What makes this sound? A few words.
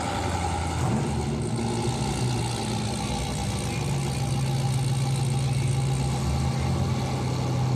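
car engine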